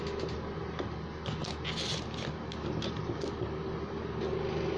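Handling of a paper chopstick sleeve and disposable wooden chopsticks: scattered small clicks and a short papery rustle about two seconds in, over a steady room hum.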